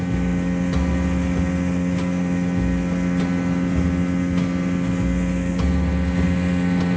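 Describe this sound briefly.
Small fibreglass boat's engine running at a steady pitch while the boat is under way, with an uneven low rumble beneath.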